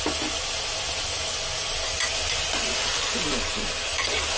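Mutton, onion, tomato and spices sizzling in hot oil in an aluminium pressure cooker over a high gas flame, with a steady hiss. A metal ladle stirs the mix and clinks against the pot several times.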